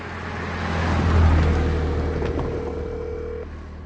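A car passing: the sound of engine and tyres swells to a peak about one and a half seconds in, then fades, over a deep steady rumble.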